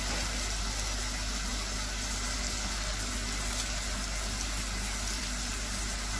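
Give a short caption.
Diced apples sizzling in syrup in a stainless steel pan, a steady hiss.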